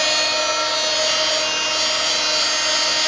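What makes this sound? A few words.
heat gun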